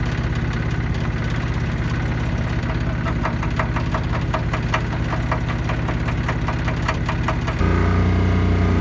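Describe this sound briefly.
Arc welding on a kei truck's broken steel frame: a dense crackle of the arc.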